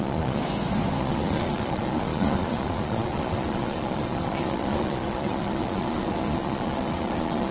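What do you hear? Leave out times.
Truck-mounted mobile crane's diesel engine idling steadily.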